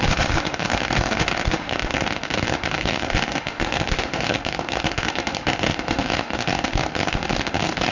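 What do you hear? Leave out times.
A roll of about sixteen thousand firecrackers going off in a continuous rapid string of bangs.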